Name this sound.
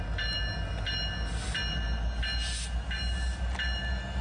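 train horn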